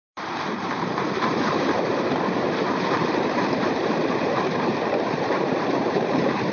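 Tractor pulling a New Holland Haybine mower-conditioner through standing lucerne: a steady rushing noise of the engine, cutter and crop, starting about half a second in.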